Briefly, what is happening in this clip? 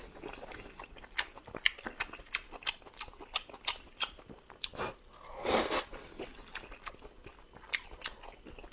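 A person eating lamb and old-cucumber soup close to the microphone: wet chewing and lip smacks throughout, with about ten louder slurps at uneven spacing.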